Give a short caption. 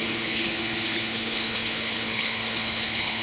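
Stanley Fatmax 2 HP lubricated vertical air compressor running, a steady hum with a hiss over it.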